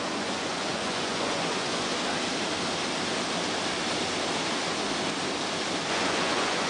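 Steady rushing of flowing water in a rocky river pool, an even hiss that grows a little brighter about five and a half seconds in.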